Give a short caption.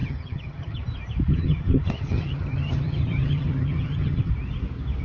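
Birds chirping in quick short calls over a steady high whine.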